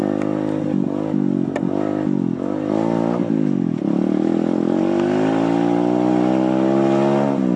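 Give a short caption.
Dirt bike engine being ridden hard, revving up and down, with knocks and rattles as it goes over bumps.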